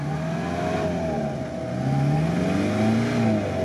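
Off-road 4x4 engine revving under load, its pitch rising and falling, while a vehicle bogged in deep mud is pulled out on a tow line.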